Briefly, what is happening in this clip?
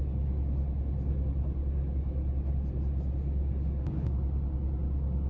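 Steady low hum and rumble inside a Yui Rail monorail car, even throughout with no sudden sounds.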